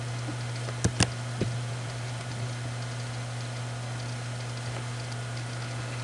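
Steady low hum and hiss, with a few sharp clicks close together about a second in and fainter single clicks later.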